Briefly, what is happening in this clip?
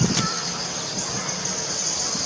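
Steady high-pitched insect chorus.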